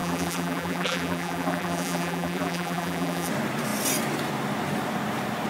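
Small plastic and metal switch parts handled between the fingers, giving scattered light clicks and brief scratches; the sharpest click comes about a second in. A steady hiss lies under it all.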